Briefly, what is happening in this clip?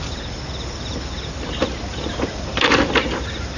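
Rural outdoor ambience.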